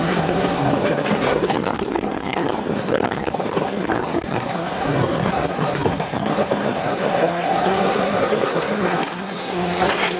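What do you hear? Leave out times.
The engines of a large 900 hp RIB running steadily at speed: an even drone over the rush of churning wake water, with wind buffeting the microphone.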